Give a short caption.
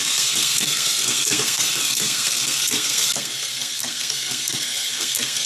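K'NEX plastic helix lift mechanism running: a dense, continuous clatter of rapid clicks from its plastic gears and moving parts as it lifts balls.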